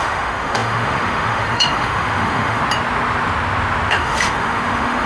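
Light metallic clinks, about five spread out with the sharpest near two seconds in, as aluminium rocker box pieces are handled and set onto a Harley-Davidson Evolution engine's cylinder head, over a steady background hiss.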